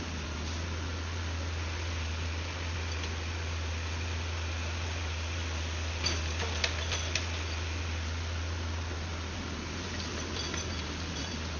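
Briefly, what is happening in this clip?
Diesel engines of a hydraulic excavator and a dump truck running, a steady low drone, with a few short clanks and knocks scattered through it.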